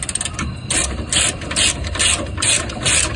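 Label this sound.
ratchet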